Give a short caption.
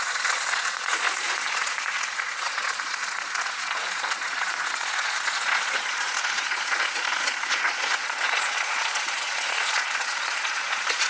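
Masala-coated fish pieces frying in hot oil in a pan: a steady sizzle with fine crackling.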